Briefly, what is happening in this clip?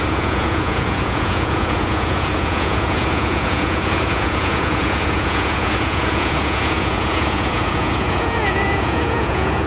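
Tractor-powered paddy thresher running steadily as bundles of rice stalks are fed into its drum, a continuous even mechanical drone.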